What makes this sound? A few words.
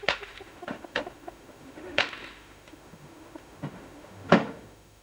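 footsteps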